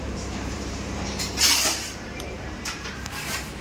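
Metal pots and utensils being handled in a kitchen: a few light knocks and one louder, short clatter about one and a half seconds in, over a steady low hum.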